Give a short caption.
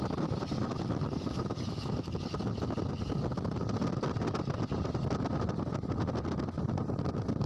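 Steady running noise of a moving open vehicle: engine and road rumble with wind buffeting the microphone, unbroken and even, with a faint steady whine running underneath.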